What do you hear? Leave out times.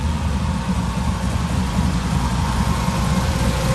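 Ford small-block V8 in an old pickup idling steadily, a deep even exhaust note.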